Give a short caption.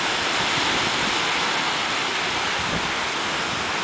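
Strong thunderstorm wind blowing steadily as a loud rushing hiss.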